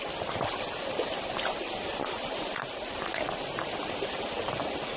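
Stream water running steadily, with a handful of sharp clicks and knocks scattered through it, the loudest just after the start and about two and a half seconds in.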